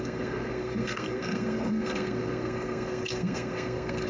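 Pringles potato crisp being chewed: faint crunching, with short crackles about a second in and again just past three seconds, over a faint steady hum.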